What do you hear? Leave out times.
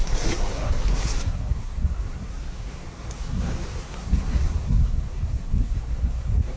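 Irregular low rumbling and buffeting from wind and handling on a camera microphone.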